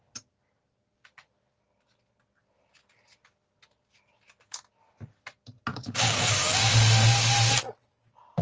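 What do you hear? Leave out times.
Light clicks and taps of small tools and parts being handled on a workbench.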